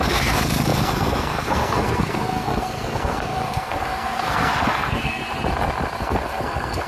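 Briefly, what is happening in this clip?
Road and engine noise of a moving vehicle, heard from inside the cab through an open window, with wind buffeting the microphone; it swells louder a couple of times.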